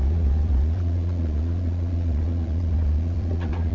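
Compact excavator's diesel engine running with a steady low drone as the machine works its way up a steep slope, with a couple of faint clanks near the end.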